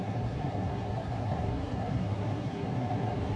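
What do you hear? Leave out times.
City street traffic: a steady wash of passing vehicles.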